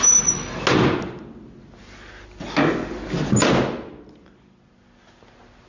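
The steel rear cargo doors of a 1951 GMC panel truck being swung shut: a slam about half a second in, then two more slams around two and a half and three and a half seconds in, the last the loudest.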